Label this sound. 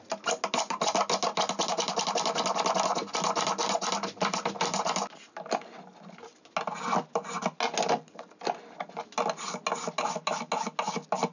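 woodworking tools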